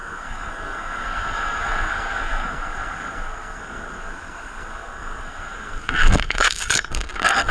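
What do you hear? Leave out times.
Wind rushing over a camera microphone on a paraglider pilot in flight.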